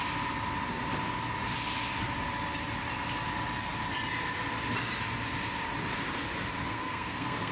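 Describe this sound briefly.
A plastic fast-food container thermoforming production line running.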